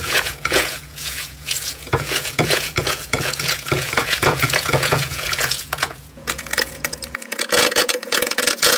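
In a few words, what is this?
slime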